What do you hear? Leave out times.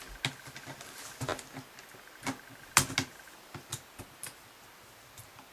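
Plastic clicks and snaps as a laptop keyboard is pried free of its retaining lugs with a flat-head screwdriver, with the keys rattling.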